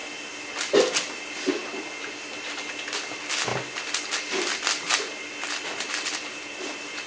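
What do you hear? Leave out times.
Plastic 4x4 speed cube (WuQue M) being turned quickly during a timed solve: irregular bursts of rattling clicks from the layers, with short pauses between them.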